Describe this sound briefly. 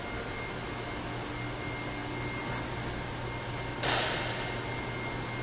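Steady electric hum of chocolate process-line machinery, the motors driving the stainless-steel tanks.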